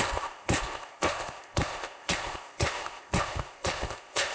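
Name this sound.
pistol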